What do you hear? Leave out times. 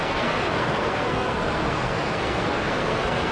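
Ocean surf on a rocky shore, mixed with wind.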